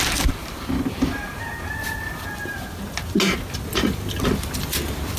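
Mostly quiet room sound: a faint, drawn-out call held on one pitch from about a second in for about a second and a half, then a few short soft knocks and rustles of handling, the clearest about three seconds in.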